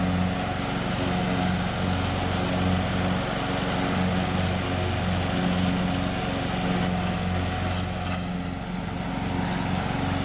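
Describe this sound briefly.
MTD riding lawn mower's engine running steadily as the mower drives across the lawn.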